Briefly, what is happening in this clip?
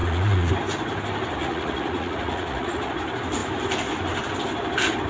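Steady rushing background noise, over which an electric iron is pushed back and forth across cloth, with soft rustles and a few light knocks.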